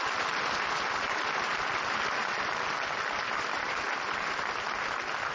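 Studio audience applause from a 1948 radio broadcast recording: dense, even clapping that fades a little toward the end.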